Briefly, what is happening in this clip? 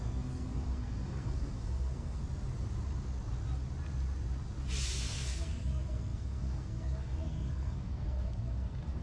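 City traffic on a busy road, running steadily with a deep rumble, mixed with passers-by talking.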